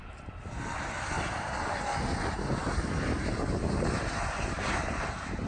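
Jet engine noise of an American Airlines Boeing 737 MAX 8 on final approach, its CFM LEAP-1B turbofans at approach power, a steady rushing sound growing louder from about half a second in as the plane nears.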